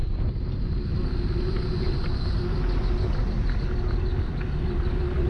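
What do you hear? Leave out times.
Wind rushing over the microphone of a camera riding on a moving bicycle.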